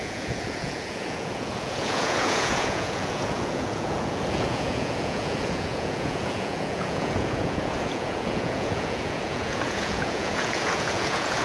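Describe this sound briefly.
Ocean surf washing up the shallow beach, a steady rush with three louder swells as waves break and run in.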